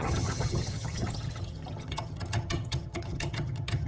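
Water rushing out of an underfloor heating manifold's fill and vent port through a hose into a bucket as the manifold depressurises. It fades over the first second or so to a quieter trickle with scattered short drips.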